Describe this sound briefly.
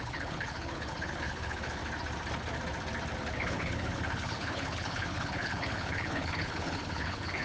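The diesel engine of a small narrow-gauge locomotive running as it moves slowly along the track.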